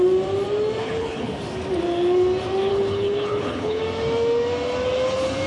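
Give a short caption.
Sports car engine accelerating hard.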